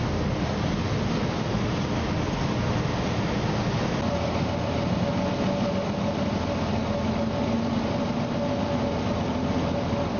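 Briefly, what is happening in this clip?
Machinery aboard the Silver Spade, a Bucyrus-Erie 1950-B electric stripping shovel, running as its deck and machinery turn: a loud, steady mechanical drone.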